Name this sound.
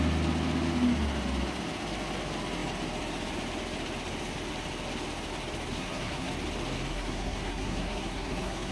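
wheel loader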